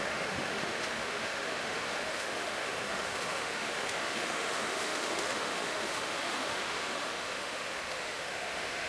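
Steady rushing noise, an even hiss with no distinct events.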